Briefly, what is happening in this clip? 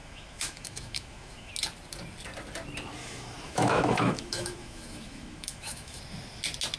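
Scissors cutting split corrugated plastic conduit on a cable: a handful of short, sharp snips and clicks.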